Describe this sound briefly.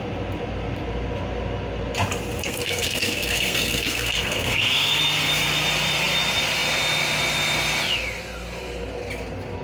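An M7 commuter railcar's steady running rumble. Over it.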